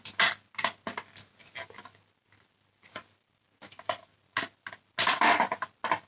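Hard plastic parts of a Dyson cyclone assembly clicking and knocking together as they are handled and pressed into place, in irregular clusters of short clicks. There is a brief lull a little before halfway, and the loudest clicks come in the second half.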